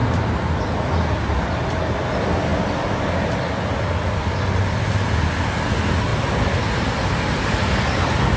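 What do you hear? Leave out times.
Light city road traffic: cars and motorcycles driving past, a steady hum of engines and tyres.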